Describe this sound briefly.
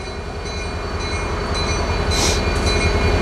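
Diesel locomotive horn sounding for a road grade crossing.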